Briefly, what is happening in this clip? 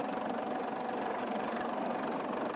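Eurocopter AS365 Dauphin helicopter hovering low overhead: a loud, steady din of rotor and turbines with a thin high whine on top.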